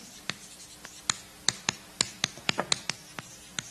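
Chalk writing on a chalkboard: a faint, irregular series of short taps as the chalk strikes and strokes the board.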